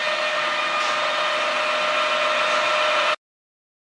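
A steady mechanical hum with hiss and a few steady tones, which cuts off suddenly about three and a half seconds in.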